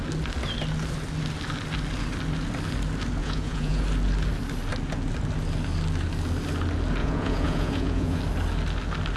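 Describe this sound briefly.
Crackling rolling and wind noise from a trike moving along a paved trail, over a low steady hum.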